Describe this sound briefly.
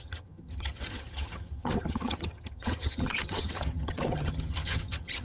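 Dry twigs and leaf litter crackling and rustling as a litter picker is pushed in among them, with a few sharp snaps and clicks.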